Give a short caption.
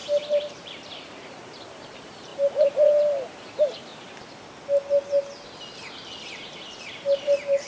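A dove cooing in phrases of clear, low notes.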